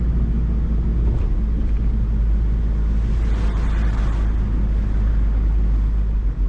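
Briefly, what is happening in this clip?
Mercedes-Benz Atego expedition truck driving on a wet road: a steady low rumble of its diesel engine and tyres.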